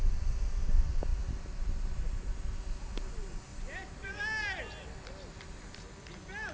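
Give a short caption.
Outdoor cricket-ground sound with wind rumbling on the microphone through the first part.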